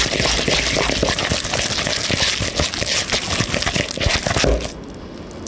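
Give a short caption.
Hand kneading and squeezing wet gyoza filling of raw minced meat, green onion and ginger in a bowl.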